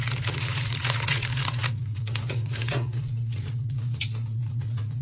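Spatula scraping under broccoli fritters on a parchment liner in an air fryer basket as they are turned, the paper crinkling and rustling. The rustling is densest in the first two seconds, followed by a few light clicks. A steady low hum runs underneath.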